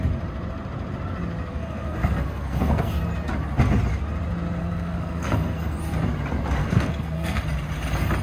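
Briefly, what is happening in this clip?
McNeilus ZR automated side-loader garbage truck working curbside carts: the diesel engine runs steadily while the hydraulic arm whines, with repeated knocks and bangs as carts are gripped, lifted and dumped into the hopper, and air-brake hisses.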